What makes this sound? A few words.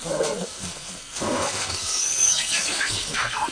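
monkey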